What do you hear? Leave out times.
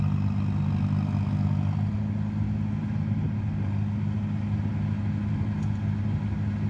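Tractor diesel engine running steadily as it pulls a plough through the ground.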